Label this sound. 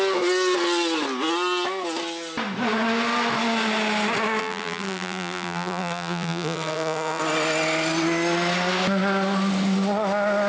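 race car engine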